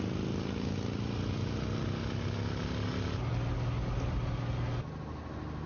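Motor vehicle engine running with road noise, its pitch falling slowly over the first three seconds. The sound changes abruptly twice, about three and a half and five seconds in, to a steadier deep hum and then a quieter engine.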